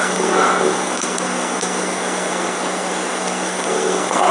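Two short clicks about half a second apart as the small tactile push buttons on a circuit board are pressed, over a faint steady hum.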